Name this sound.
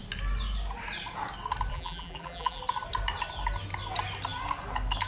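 spoon stirring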